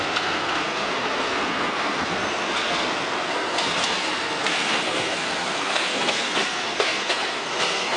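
R62A subway train on the 7 line approaching and rolling past along the platform: a steady rumble of steel wheels on rail. A faint falling whine sounds in the first two seconds, and rail-joint clicks come from about four seconds in as the cars pass.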